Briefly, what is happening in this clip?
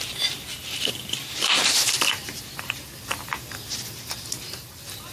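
Small plastic lid knocking and scraping against carpet and baseboard as a Pomeranian puppy paws at it and mouths it.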